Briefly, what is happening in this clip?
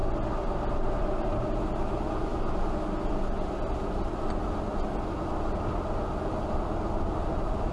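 Steady road and tyre rumble with engine hum inside a car cruising at about 45 mph on a wet highway, heard through the dash camera's microphone.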